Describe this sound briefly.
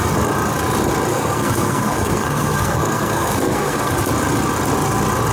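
Oreck Orbiter orbital floor machine running steadily, its pad scrubbing carpeted stair treads with a constant motor hum.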